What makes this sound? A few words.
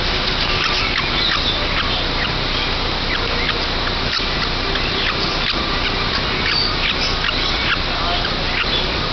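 parrot chick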